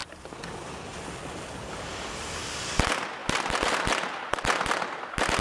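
A lit fuse fizzing with a growing hiss, then a string of small firecrackers going off about two and a half seconds in: a rapid, irregular run of loud cracks lasting around three seconds.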